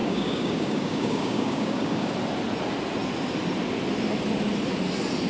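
Steady road traffic noise: an even, unbroken low rumble with no single vehicle standing out.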